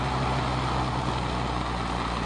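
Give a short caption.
1962 Morgan Plus 4's Triumph four-cylinder engine accelerating along the road, its pitch climbing and dropping back at each gear change, with steady wind and road noise in the open cockpit.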